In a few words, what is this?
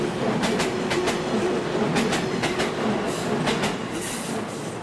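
train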